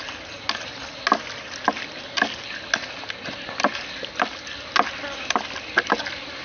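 Whole raw squid being squeezed and mixed by hand in a chili and seasoning marinade: short, wet squelching clicks, about two a second.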